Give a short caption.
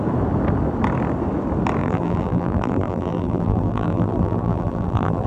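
Steady rush of wind and engine noise from a moving vehicle that the recording rides on, with about seven short sharp clicks scattered through it.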